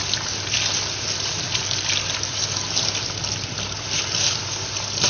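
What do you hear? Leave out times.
Pasta sizzling in hot oil in a stainless steel pot on the hob: a steady hiss with a few sharper crackles.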